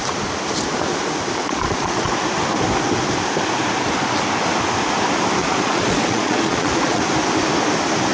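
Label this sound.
waterfall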